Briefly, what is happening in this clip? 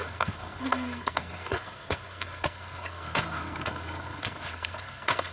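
A cleaver chopping into the fibrous husks of whole palm fruits.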